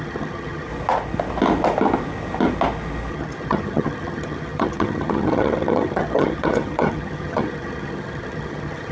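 Plastic clacks and taps from a Petstages Cheese Chase ball-track toy as a kitten bats at it, with the ball knocking around in the track. Irregular sharp clicks for several seconds, the loudest about half a second in.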